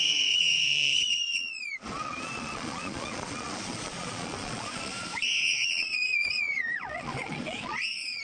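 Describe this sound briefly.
Rollercoaster riders screaming over the steady noise of the moving ride.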